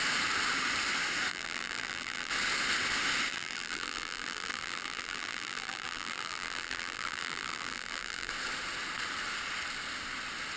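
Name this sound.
river rapids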